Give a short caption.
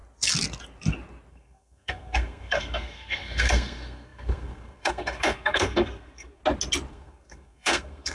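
Irregular clicks, taps and rattles of plastic and sheet-metal parts and cable connectors being handled while a Canon imageClass MF3010 laser printer is taken apart.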